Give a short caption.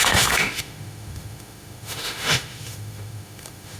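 Paper pages of a spiral-bound sketchbook being turned.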